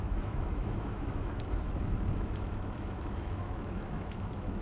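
Wind rushing over the microphone and tyres rolling while riding a bicycle: a steady low rumble.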